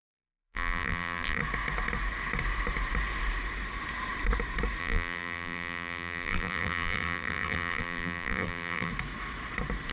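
Riding noise picked up by a camera on a moving bicycle: a low wind rumble with frequent sharp rattles and knocks as the bike goes over the path surface. It starts suddenly about half a second in, after silence.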